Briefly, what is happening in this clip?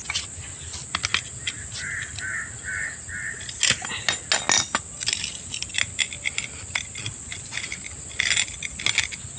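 Metal clinks and rattles from a rusty steel scissor car jack being worked by hand and taken apart, with loose bolts clinking on the bench.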